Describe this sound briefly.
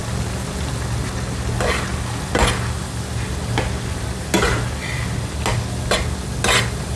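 Ground beef with diced potatoes and carrots sizzling steadily in a frying pan.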